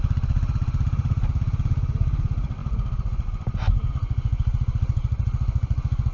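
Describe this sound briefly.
Royal Enfield Electra 350 twin-spark single-cylinder engine running steadily as the bike is ridden along a rough dirt trail.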